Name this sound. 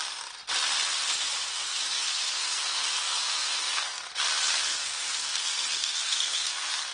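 ratchet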